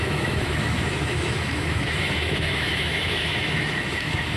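Train running: a steady low rumble with a faint, steady high whine over it and a few light ticks.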